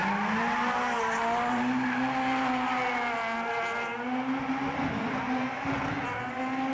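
Rally car engine revving hard as it drives, its pitch climbing and dropping several times.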